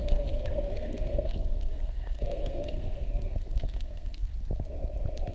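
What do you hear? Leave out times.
Muffled underwater noise from a camera held under the water.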